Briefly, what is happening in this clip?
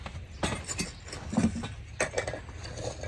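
Bricklayers' steel trowels scraping through mortar and clinking against bricks as they are laid, in irregular short strokes.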